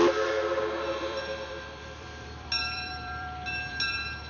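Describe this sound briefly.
Steam locomotive whistle.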